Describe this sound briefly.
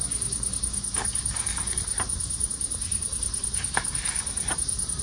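Crickets chirring.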